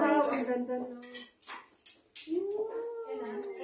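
A person's voice holding two long notes, each rising and then falling in pitch, with a short gap of talk between them.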